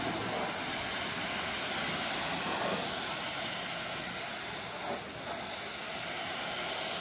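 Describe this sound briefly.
High-pressure washer jet rinsing foam off a truck.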